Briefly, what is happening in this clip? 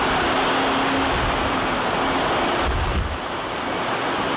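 Loud steady rush of wind buffeting the microphone and sea water churning along the hulls of two ships underway close alongside, with a low rumble and a faint low hum that comes and goes.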